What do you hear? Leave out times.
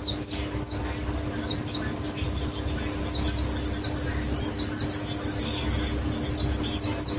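Baby chicks peeping.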